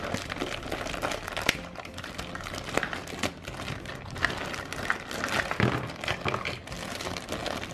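Fingers pressing and rubbing kinetic sand into a plastic dinosaur mold: a continuous close rustle with many small clicks and crackles.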